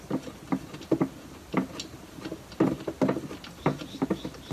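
Irregular light clicks and knocks of hand work on the A/C idler pulley bracket's already-loosened 12 mm bolts: metal parts tapping and clinking, with the loudest few about three seconds in.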